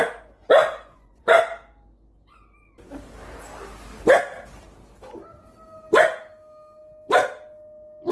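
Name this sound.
dog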